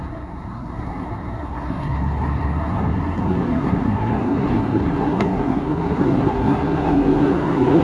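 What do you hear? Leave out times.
Old Hino diesel truck engine working hard under load as the truck pushes through deep mud.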